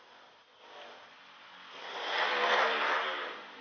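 A motor vehicle passing, its engine noise swelling to a peak about three seconds in and then fading.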